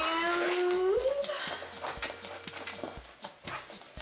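A woman's voice drawing out a long 'aaand' for about a second and a half, its pitch creeping up and then sliding higher at the end. Short clicks and rustling of her hands rummaging through a handbag follow.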